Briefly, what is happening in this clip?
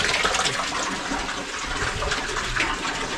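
Engine oil draining in a steady stream from the Caterpillar 773B's diesel engine, splashing into a funnel and drain pan below.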